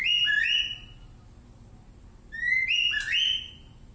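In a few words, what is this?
bird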